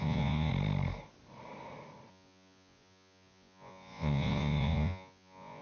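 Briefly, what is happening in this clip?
A person snoring in a steady rhythm.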